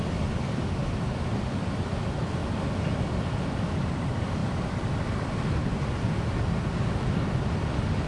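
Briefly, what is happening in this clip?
Ocean surf breaking on a beach: a steady wash of rolling waves.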